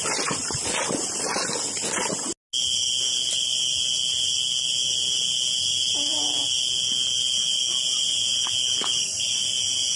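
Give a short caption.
Rustling and handling noise with repeated short knocks. After an abrupt cut comes a continuous, steady, shrill high-pitched drone of night insects.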